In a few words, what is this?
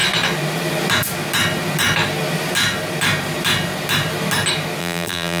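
hammer on anvil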